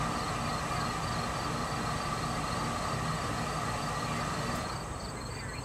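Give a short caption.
CSX coal hopper train rolling away on curved track.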